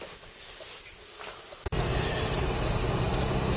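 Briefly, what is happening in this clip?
A few light clicks and knocks in a quiet room.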